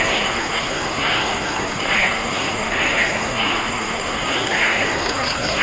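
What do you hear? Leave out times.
Night insect chorus of crickets: a continuous high steady buzz.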